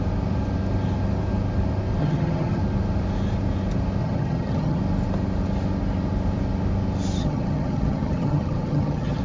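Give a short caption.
A car driving on a snow-covered road, heard from inside the cabin: a steady low engine hum with tyre and road noise.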